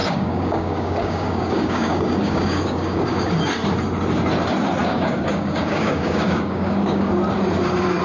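A JR Freight container train's flat wagons rolling past close by, a steady rumble of wheels on rail with repeated clacks as the wheels cross rail joints.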